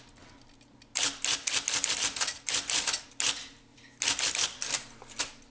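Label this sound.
typewriter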